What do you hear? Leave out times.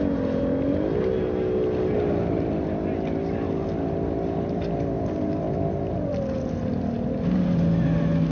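Personal watercraft engine running hard on open water, its pitch rising and falling over and over as the craft runs across the water.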